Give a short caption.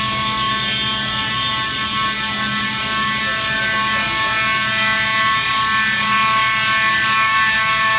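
Space Age fire alarm horns sounding continuously during an alarm test.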